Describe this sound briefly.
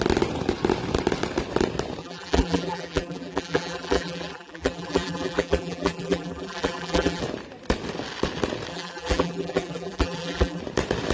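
Fireworks display.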